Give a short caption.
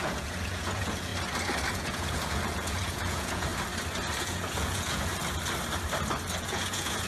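A 16-inch by 12-inch hammer mill driven by a 15-horsepower electric motor, crushing oyster shells: a steady low hum under a dense crackle and rattle of shell breaking and rattling through the mill.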